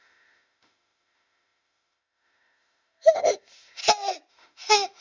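Baby laughing in short, high-pitched bursts: three giggles starting about three seconds in, with another beginning at the end.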